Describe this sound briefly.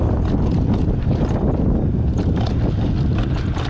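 Wind rumbling on the camera's microphone as a mountain bike descends at speed, with frequent clicks and rattles from the bike and its tyres on the rough, stony track.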